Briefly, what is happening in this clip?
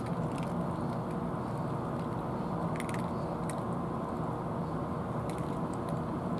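Cats crunching dry kibble: short sharp crunches at irregular intervals, a few at a time, over a steady low background rumble.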